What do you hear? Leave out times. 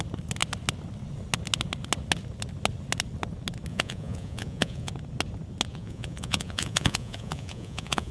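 Small campfire of cedar twigs and sticks crackling in a steel fire pit, with frequent, irregular sharp pops and snaps over a low steady rumble.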